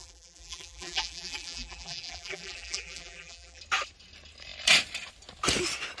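Gritty crunching and rustling of movement over a dry dirt track, with sharper thumps about three and a half, four and a half and five and a half seconds in.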